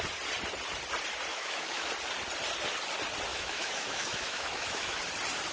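Steady hiss of steam rising off the hot stones of a lovo earth oven around foil-wrapped food.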